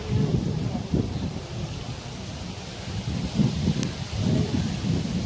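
Wind buffeting the camera microphone: an irregular, gusting low rumble.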